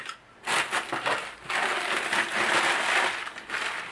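Plastic courier mailer bag being crumpled and handled in the hands, a continuous crinkling with a short click at the very start.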